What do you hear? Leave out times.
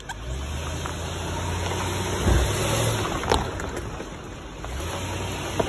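Toyota Sequoia driving over a rocky dirt trail.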